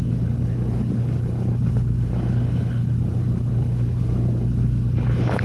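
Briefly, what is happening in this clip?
Tabby kitten purring steadily while its belly is rubbed.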